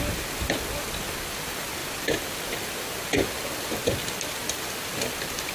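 A handful of sharp, irregular ticks over near silence, the two loudest about a second apart near the middle: ice axe picks and crampon points striking the frozen waterfall.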